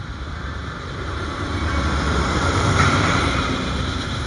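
Norfolk Southern diesel freight locomotives passing close by, a low engine rumble with rolling noise that builds to its loudest about three seconds in as the lead units go past.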